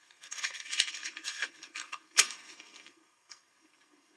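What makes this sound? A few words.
match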